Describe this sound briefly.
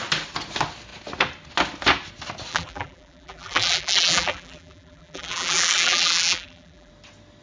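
Sanrenmu LAND 9103 folding knife's Sandvik 12C27 blade slicing through a sheet of paper: a run of some two dozen quick cutting strokes.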